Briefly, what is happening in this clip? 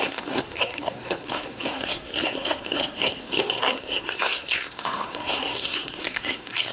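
Close-miked eating sounds.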